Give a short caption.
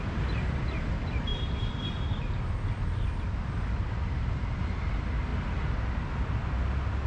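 Street traffic: a steady rumble of passing vehicles.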